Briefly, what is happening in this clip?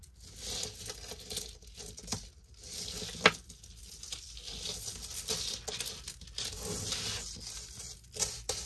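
Costume jewelry being handled: metal chains and beaded necklaces sliding, rustling and clinking together on a tabletop.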